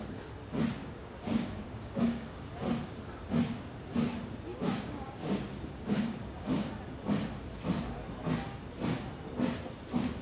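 Steam locomotive working hard at the head of a passenger train, its exhaust beating out a steady rhythm of sharp chuffs, a little under two a second and quickening slightly as it gathers speed, heard from an open coach window down the train.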